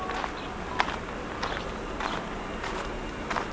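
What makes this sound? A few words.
footsteps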